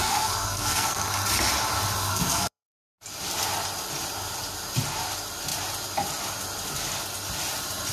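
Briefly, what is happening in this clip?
Dry erişte noodles sizzling in hot oil in a frying pan as a wooden spoon stirs and turns them, toasting them until lightly browned, with occasional sharp knocks of the spoon against the pan.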